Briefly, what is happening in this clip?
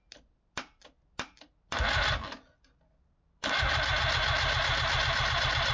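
A few sharp clicks and a short burst of cranking.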